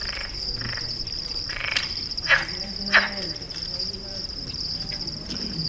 Tafraout, Riverside, Frog and insects
Africa, Morocco, frog, insects, night